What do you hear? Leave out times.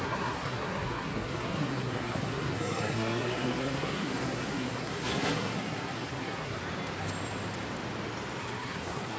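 Busy city street ambience.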